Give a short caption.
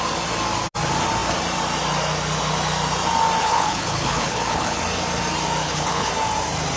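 Portable band sawmill running steadily, its engine-driven saw head sawing a board off a squared log. A few brief higher squeals come through, and the sound drops out for an instant a few times.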